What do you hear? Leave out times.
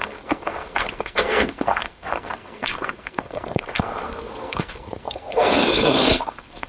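Close-miked eating.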